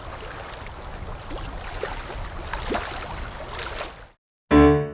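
Sea water washing and lapping, an even hiss of water noise that fades out about three and a half seconds in. After a short silence, a ragtime piano tune starts near the end.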